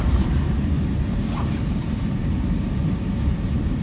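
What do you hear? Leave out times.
Moving passenger train heard from inside the carriage.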